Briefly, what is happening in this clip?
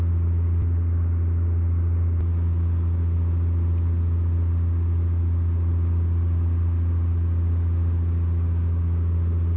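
Airliner engines droning steadily, heard inside the passenger cabin in flight.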